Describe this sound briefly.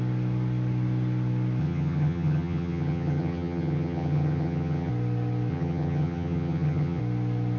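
A boat's motor running at a steady speed: a low, even hum whose pitch does not change.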